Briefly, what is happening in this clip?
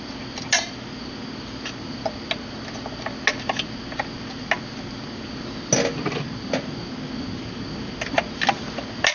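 Scattered sharp plastic clicks and knocks as AA batteries are fitted into the battery compartment of a cheap plastic shooting chronograph, irregular and spread out.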